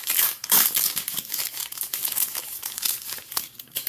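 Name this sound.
card pack wrapper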